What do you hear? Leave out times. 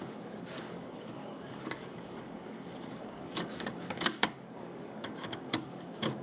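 Screwdriver working at a car stereo's sheet-steel chassis: irregular metal clicks, taps and scrapes, with a few sharper clacks, over a steady hiss.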